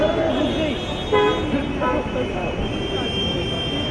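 A car horn toots briefly about a second in, with a second short toot near two seconds, over people talking and laughing around a car at idle.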